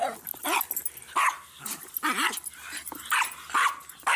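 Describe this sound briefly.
Several small terriers barking and growling in rough play, short sharp barks coming thick and fast one after another.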